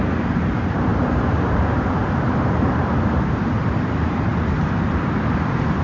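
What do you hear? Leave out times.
A steady low vehicle engine rumble that holds the same level and pitch throughout.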